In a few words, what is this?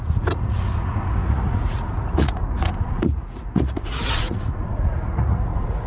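car hood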